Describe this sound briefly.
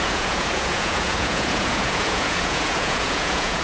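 Steady rushing of a shallow river flowing over rocks and riffles.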